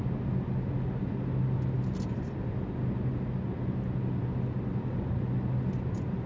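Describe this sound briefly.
Car driving: a steady low engine and road hum.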